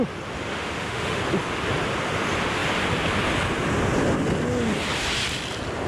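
Sea surf breaking and washing over shoreline rocks in a steady loud rush, with wind buffeting the microphone.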